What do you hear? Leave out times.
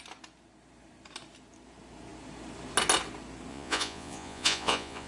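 Chrome crowfoot wrenches clinking together as they are handled.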